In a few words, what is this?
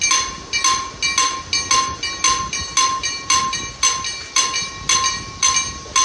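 crossing bell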